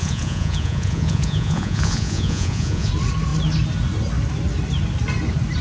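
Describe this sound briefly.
Soft rustling and crackling of dry corn leaves and a woven plastic mat as a baby monkey handles the leaves and moves about, over a low steady rumble.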